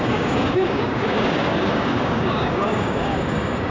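Busy city street ambience: steady traffic noise with the indistinct chatter of passers-by, and a brief knock just under a second in.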